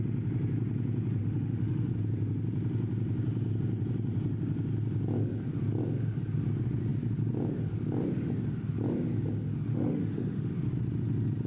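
Harley-Davidson Street Rod 750's liquid-cooled V-twin idling through a Screaming Eagle slip-on exhaust, with a deep, steady note. A few short throttle rises come in the second half, and the sound cuts off abruptly near the end.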